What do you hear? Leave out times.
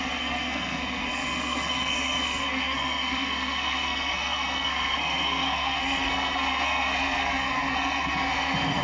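Steady mechanical hum with several held tones, like an idling engine or motor.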